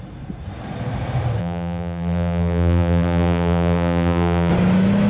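Opel Frontera SUV's engine revving hard under load as it churns through deep mud, its pitch climbing slowly over the last few seconds, with a steady hiss of spinning tyres and flung mud underneath.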